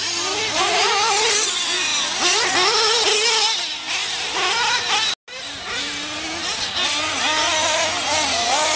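Small two-stroke glow-fuel (nitro) engines of RC truggies racing, revving up and down so their pitch keeps rising and falling. The sound drops out for a moment about halfway through.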